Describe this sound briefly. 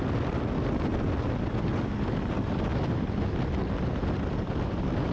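Open-cockpit race car at racing speed: engine running hard under heavy wind buffeting on the microphone.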